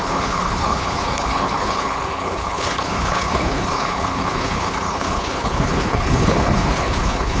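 Portable generator running steadily with an even engine hum. A deeper low rumble swells for a second or two about five and a half seconds in.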